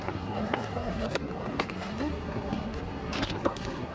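Skis sliding and scraping over packed snow as a skier shuffles forward, with a steady low rumble and scattered sharp clicks, over faint chatter of people around.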